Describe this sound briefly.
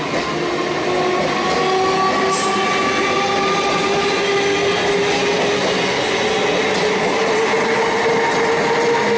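Indian EMU local train running close by: a steady loud rumble of wheels on rail with an electric motor whine that rises slowly in pitch as the train gathers speed.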